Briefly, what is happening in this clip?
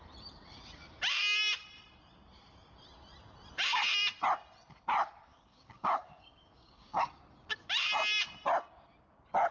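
Sulphur-crested cockatoo calling.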